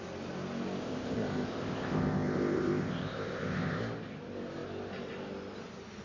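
An engine running, growing louder and then dropping away sharply about four seconds in.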